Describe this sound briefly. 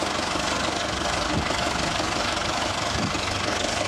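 Diesel engine of a backhoe loader idling steadily.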